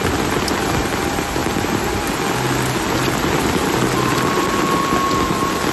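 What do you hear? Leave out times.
Steady rain falling on surfaces, a dense, even hiss of many drops.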